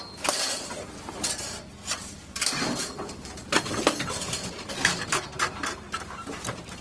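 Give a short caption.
Irregular metallic clanks and knocks of artillery shells and their pallet racks being handled on a truck bed.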